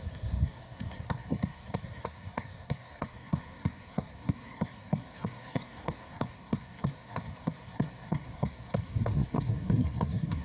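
A hand tool striking in a steady rhythm: sharp knocks at about three a second, starting a little over half a second in and running until near the end.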